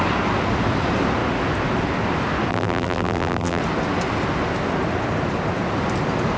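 Steady wind blowing outdoors, an even wash of noise with a low rumble underneath and a few faint ticks.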